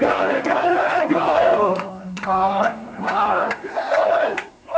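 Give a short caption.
Crowd of people shouting together in repeated bursts between songs at a hardcore punk show, with a steady low tone running underneath.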